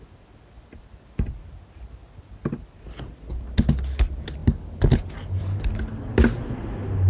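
Scattered computer keyboard and mouse clicks, a few single ones early, a quick cluster about three and a half to four and a half seconds in and a sharper click near the end, over a faint low hum.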